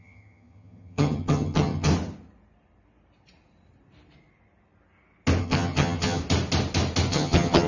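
Hammer blows on an engineered-wood box bed frame during assembly. Four quick strikes come about a second in, then after a pause a fast run of about a dozen strikes, roughly five a second.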